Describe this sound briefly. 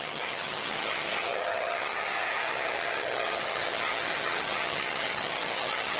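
O-gauge three-rail model trains running, their wheels making a steady rolling rumble and clatter on the metal track.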